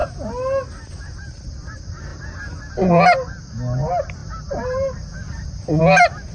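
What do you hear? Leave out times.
Canada geese honking and clucking from a flock in flight.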